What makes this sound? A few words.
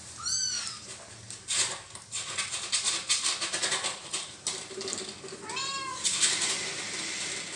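kitten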